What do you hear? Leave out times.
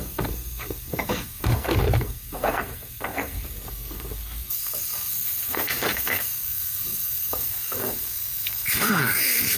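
Car-suspension workshop work as coilover struts are fitted.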